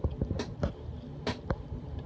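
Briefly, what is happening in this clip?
Irregular clicks and knocks, a few sharp and loud, over a low steady rumble.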